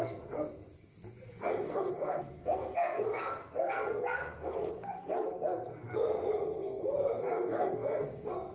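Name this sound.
dogs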